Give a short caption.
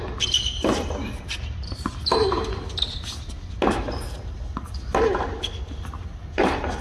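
Tennis balls struck by rackets and bouncing on a hard court in a practice rally.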